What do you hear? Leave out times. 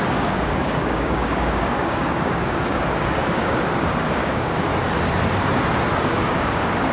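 Steady road and engine noise of a moving car heard from inside the cabin.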